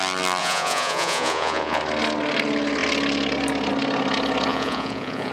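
Twin Beech 18's two Pratt & Whitney R-985 radial engines running, their pitch sliding down over the first two seconds and then holding steady, loudest around the middle.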